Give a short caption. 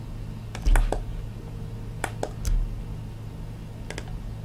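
Computer keyboard keys and mouse buttons clicking in irregular clusters, over a steady low hum.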